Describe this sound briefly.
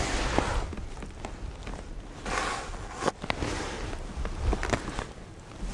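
Rustling and scuffing of winter clothing and gloves with crunching snow, in several swishes and a few sharp clicks and thumps, as a roach is lifted out of an ice hole and handled.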